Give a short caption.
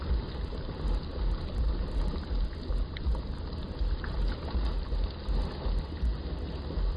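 Boiling mud pot churning and bubbling in a hydrothermal vent area, with steam venting: a steady, deep, fluctuating noise without any distinct tone.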